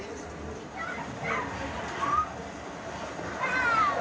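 A few short, high calls that bend in pitch, about a second apart, over a steady background noise.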